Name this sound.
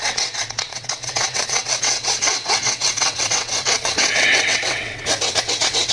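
hand saw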